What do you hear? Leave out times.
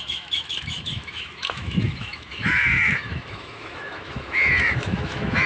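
Crows cawing.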